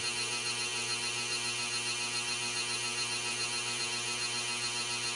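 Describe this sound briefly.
Steady electrical mains hum with a buzzy edge, unchanging throughout.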